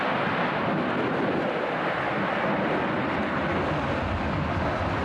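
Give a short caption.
Airbus A330 jet engines at takeoff thrust during the takeoff roll.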